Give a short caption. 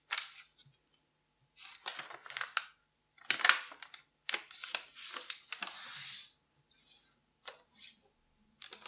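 A square sheet of origami paper being folded along its diagonal: irregular rustling and crackling as it is lifted and laid over, with short sharp swipes as fingers press the crease flat.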